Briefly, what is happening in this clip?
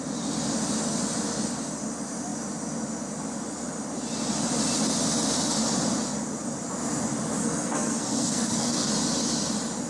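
Gresley three-cylinder LNER K4 2-6-0 steam locomotive 61994 pulling away slowly.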